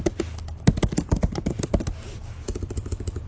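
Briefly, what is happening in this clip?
Typing on a computer keyboard: quick runs of key clicks with short pauses between them, over a steady low hum.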